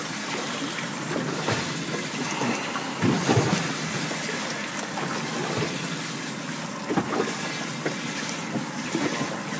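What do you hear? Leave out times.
Steady wind and water noise aboard a boat at sea.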